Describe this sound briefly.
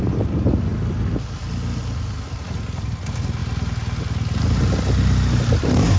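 Motorcycle engine running at low speed as the bike is ridden slowly, a steady low engine note.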